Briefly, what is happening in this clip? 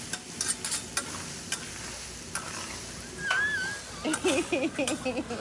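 Fried rice sizzling on a hibachi griddle while a metal spatula scrapes and clacks against the hot steel plate: a steady sizzle with frequent sharp taps.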